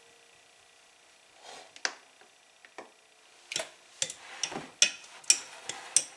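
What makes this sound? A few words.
mixing bowl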